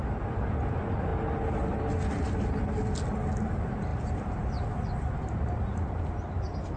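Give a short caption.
Hands working loose potting soil and bark mulch around seedlings in a raised bed.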